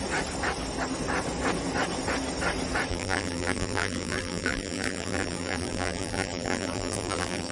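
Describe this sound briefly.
A dog whimpering as it runs alongside a moving bicycle, tugging at the rider's trouser leg.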